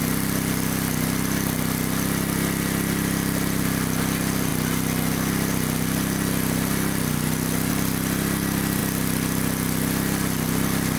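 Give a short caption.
Engine of a large water pump running steadily at a constant speed, pumping water out of a lake.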